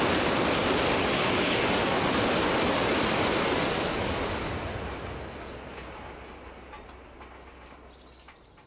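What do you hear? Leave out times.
Tokaido Shinkansen N700-series bullet train crossing a steel girder bridge at high speed.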